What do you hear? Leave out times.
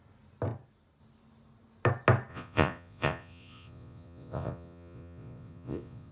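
Wooden spoon clinking, scraping and tapping against a small ceramic bowl and a plastic yogurt tub as Greek yogurt is spooned out: a scattered series of sharp knocks.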